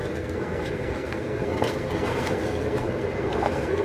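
Steady roar of the burner under a seafood boil pot, with the water at a rolling boil and a few faint ticks over it.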